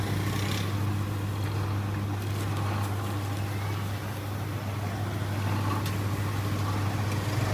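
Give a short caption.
A steady, loud low hum throughout.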